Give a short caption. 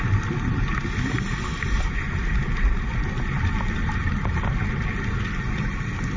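Underwater ambience picked up through a dive camera: a steady low drone of boat engines.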